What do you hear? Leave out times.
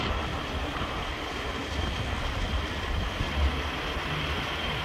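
Vehicle on the move.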